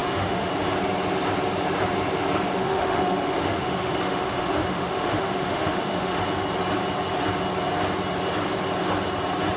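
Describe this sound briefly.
Hoover WDYN 11746 PG8 washer-dryer spinning its empty drum on the 1400 rpm spin cycle, driven by its inverter motor, heard with the top panel removed. It makes a steady hum and whine with several held tones and an even rush that stays level throughout.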